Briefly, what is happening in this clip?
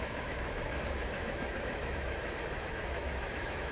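Summer insects calling at dusk.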